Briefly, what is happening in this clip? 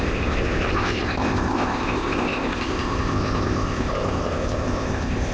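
Heavy diesel engines of earthmoving machinery running steadily.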